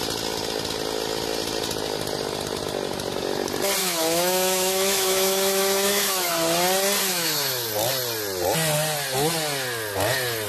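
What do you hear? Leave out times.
Two-stroke chainsaw carving wood, its engine pitch dipping and recovering again and again as the chain bites into the cut and is eased off.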